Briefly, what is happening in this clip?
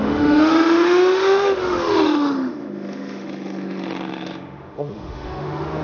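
Car engines revving, their pitch climbing and falling again several times.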